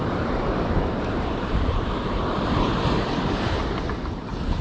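Small waves breaking and washing up the beach, with wind on the microphone. The surf swells a little louder near the middle.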